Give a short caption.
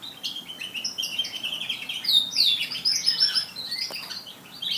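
Caged canary singing a long, rapid run of trills and chirps, with only brief pauses.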